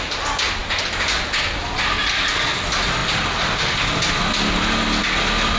Walking in the alley, Old shopping street, Traffic sound, Rain sound